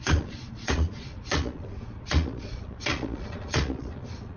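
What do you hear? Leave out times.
A 43 mm slide-type fork seal driver being slammed repeatedly against a new oil seal, driving it into the fork's outer tube.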